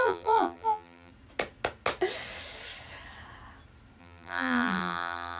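A woman's voice trailing off, then a few sharp clicks and a long breathy exhale, followed by a sigh that falls in pitch.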